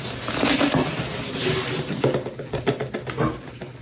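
A few light taps and rustles from handling ingredients and kitchen containers, irregular and fading out toward the end.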